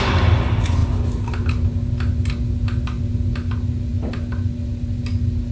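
A sharp click as the Hakko bench fume extractor is switched off, its fan noise dying away over about a second. Then a run of small, irregular plastic clicks and snaps as the overhead display's housing is pressed back together by hand.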